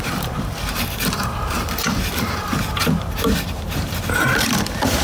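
A new rubber raw water pump impeller being twisted and pushed into the metal pump housing of an Indmar marine engine, spun in its direction of rotation so the lubricated fins fold into place: soft rubbing and scraping with a few sharp clicks, the loudest about two and three and a half seconds in.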